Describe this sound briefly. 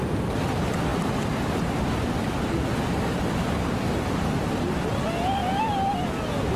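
Rushing stream water tumbling over rocks in a steady, even rush.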